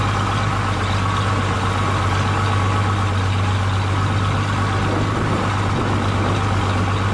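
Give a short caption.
Vehicle engine running steadily with a constant low drone as it drives slowly along a rough dirt track.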